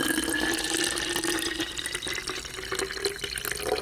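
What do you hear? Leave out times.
Water running into a vessel, its ringing pitch rising steadily as the vessel fills.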